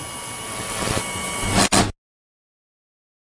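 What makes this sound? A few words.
background hiss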